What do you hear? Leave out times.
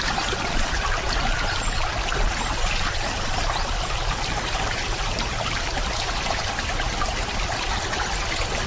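Steady, even rush of flowing water, like a stream or trickle.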